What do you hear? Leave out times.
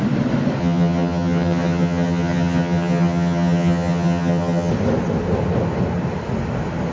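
Duewag B80C Stadtbahn light-rail cars running through an underground station, a steady loud rumble of wheels and motors echoing in the tunnel.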